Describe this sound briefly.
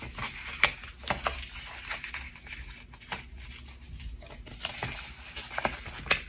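Paper banknotes and a paper cash envelope rustling and crinkling, with scattered sharp clicks, as the bills are worked into the envelope with some struggle.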